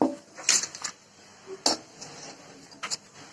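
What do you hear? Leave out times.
Kitchen clatter of a metal slotted spoon against a steel bowl and fried potato chips rattling as they are handled: about half a dozen sharp knocks and short rattles.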